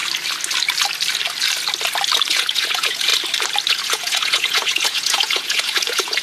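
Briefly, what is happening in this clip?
Water trickling and splashing from a bamboo spout into a small stone-lined pool. It runs steadily.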